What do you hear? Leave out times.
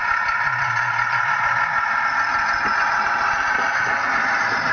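Model locomotive's sound decoder (Doehler & Haass SD22A with a DR V 15 diesel sound project) playing a steady diesel engine running sound through a tiny 9x16 mm speaker. The tone is thin, with almost no bass.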